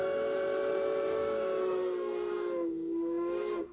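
Steam locomotive whistle blowing one loud, long blast, heard up close in the cab, sounding several notes together as a chord. Its pitch sags slightly about three seconds in and the blast cuts off just before the fourth second.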